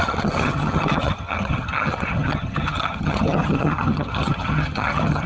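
Hurried footsteps of people running through dry leaves and brushwood, with crunching and rustling of undergrowth underfoot.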